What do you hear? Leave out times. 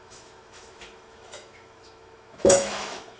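Electric hand mixer running in a stainless steel bowl.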